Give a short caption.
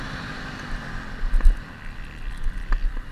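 Motocross dirt bike engine racing, heard from on board: the revs rise and fall again and again with throttle and gear changes. Low rumble and knocks from the rough track run under it.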